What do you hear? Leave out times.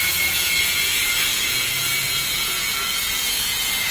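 Road traffic.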